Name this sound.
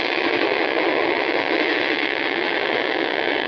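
jet engine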